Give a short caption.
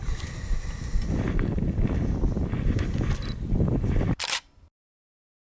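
Wind buffeting a camera microphone, with rubbing and faint clicking handling noise as a small hammerhead shark is held and unhooked.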